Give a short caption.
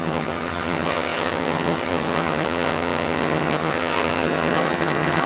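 Intermodal freight train of trailers on flatcars rolling past close by: a steady, loud rush of steel wheels on rail, with a few brief high wheel squeals.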